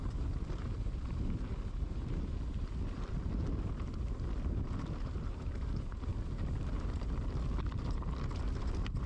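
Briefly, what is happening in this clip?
Wind buffeting the action camera's microphone as a mountain bike runs fast down a descent, a steady loud rush with tyre and trail noise and a few sharp knocks from the bike over rough ground.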